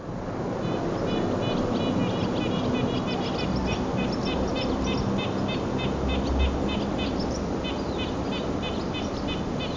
Soundscapes > Nature
Red-breasted nuthatch / sittelle à poitrine rousse Tascam DR-60 LOM Uši Pro (pair)